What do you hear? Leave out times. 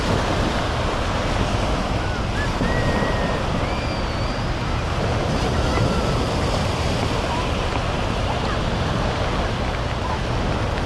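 Steady surf washing up onto a sandy beach, with wind on the microphone.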